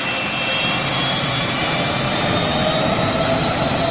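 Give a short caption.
A Boeing 757-200 airliner's two jet engines at high takeoff power.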